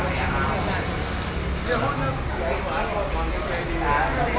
萬華, Taipei City, Taiwan - erhu